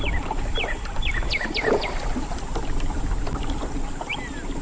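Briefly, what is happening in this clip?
A boat's motor running steadily as the boat moves over calm water. Over it, a bird calls in quick runs of high, falling notes.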